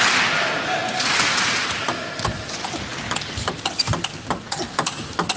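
Table tennis ball striking the table and the players' rubber-faced rackets in a rally: a quick, irregular run of sharp clicks that grows busier over the last few seconds. Under the opening second or so is a crowd murmur in the hall that fades away.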